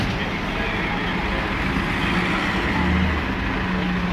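Street traffic noise with a car engine running close by, strongest about three seconds in, and a single sharp click just after the start.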